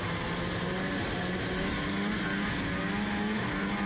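Snowmobile engine running at a steady, fairly even speed while the sled cruises along a trail, its pitch wavering only slightly.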